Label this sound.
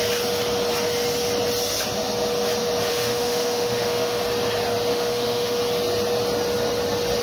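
vacuum cleaner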